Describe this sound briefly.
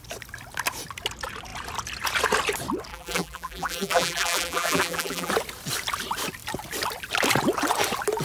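Water splashing and trickling as a golden retriever puppy paddles through a pool, in irregular splashes with louder bursts now and then.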